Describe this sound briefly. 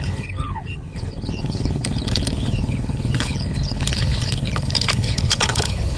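A low rumble with a run of sharp clicks and knocks as a small fish is reeled in, landed and handled over the rocks.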